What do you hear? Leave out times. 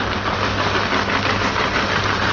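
Food frying in a pan.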